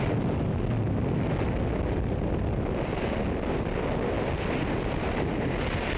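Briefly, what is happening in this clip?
Freefall wind rushing over a helmet camera's microphone.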